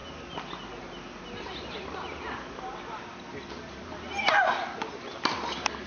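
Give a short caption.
A female tennis player's loud shrieks as she strikes the ball, each one falling in pitch.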